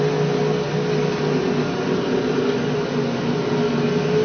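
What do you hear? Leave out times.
Heathkit Hero Jr robot's motor drive running steadily with a whirring hum as the robot rolls across the carpet.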